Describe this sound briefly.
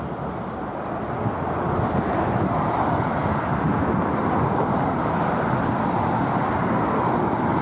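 Road traffic: a steady wash of cars on a city road, swelling now and then as single vehicles pass.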